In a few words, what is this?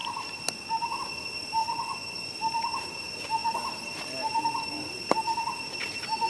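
animal call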